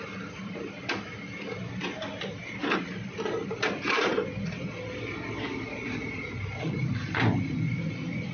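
Scattered clicks and knocks from hands handling parts inside a CNC machine's electrical cabinet, the loudest a cluster about halfway through and another knock a few seconds later, over a steady machine hum with a faint high whine.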